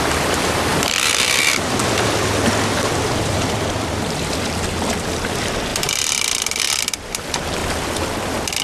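Ratchet clicker of a large conventional saltwater fishing reel buzzing in three short bursts of fast clicks as the line is worked while a slide bait is rigged and sent out.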